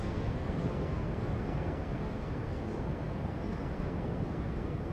Puerto Percy, Región de Magallanes y de la Antártica Chilena, Chil - storm log - abandoned sport hall
Puerto Percy, abandoned sports hall, wind SW 8km/h
Campamento Puerto Percy, build by the oil company ENAP in 1950, abandoned in 2011.